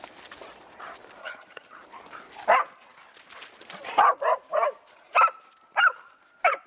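A dog barking in short, sharp barks while two dogs tussle over a stick. There is one bark nearly three seconds in, then a quick run of about seven more.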